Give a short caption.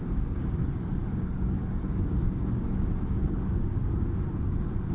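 Steady low rumble of tyre and engine noise heard from inside a car cruising on a motorway, with a faint even engine hum.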